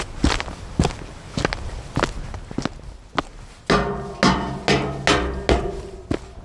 Walking in the garden and paths of the Hansen hospital exterior. Uploaded by Josef Sprinzak
Jerusalem, Israel, 21 January 2014